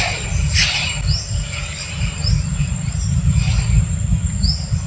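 Outdoor ambience: a few short rising bird chirps, one near the start, one mid-way and one near the end, over a steady low rumble, with a thin steady high tone and a couple of soft rustles.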